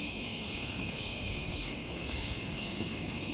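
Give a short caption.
A chorus of cicadas buzzing steadily at a high pitch.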